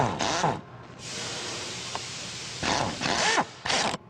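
A power nut driver with a socket running nuts down onto the bolts of Flexco bolt solid plate belt fasteners, in short runs whose motor pitch bends as each nut takes up load. A steady hiss fills the gap between the first two runs.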